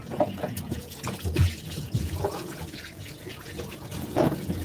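Kitchen tap running and splashing as tomatoes are washed under it in the sink. Irregular knocks and clatter come from things handled at the sink, the loudest a little past four seconds in.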